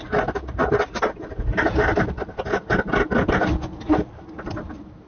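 Scissors snipping through a terrycloth washcloth: a quick, uneven run of crisp snips, a few a second, getting fainter near the end.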